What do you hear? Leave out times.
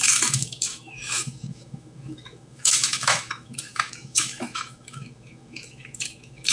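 Close-up eating sounds: biting and chewing crispy KFC fried chicken, with sharp, irregular crunches of the breaded skin.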